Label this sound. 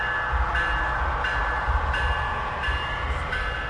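model train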